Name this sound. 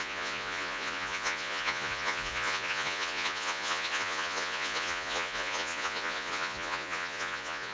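applause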